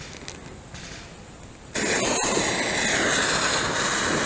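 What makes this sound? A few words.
smoke grenade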